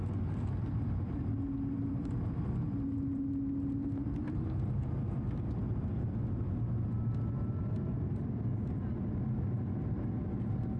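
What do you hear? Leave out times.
Airbus A220-100 cabin noise from a window seat: the Pratt & Whitney PW1500G geared turbofans and the airflow make a steady roar with faint engine tones that shift slowly in pitch.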